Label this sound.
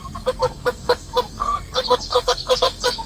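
chicken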